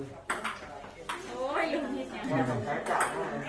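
Table tennis ball clicking sharply off the paddles and the table, a handful of hits at uneven spacing, with people talking over it.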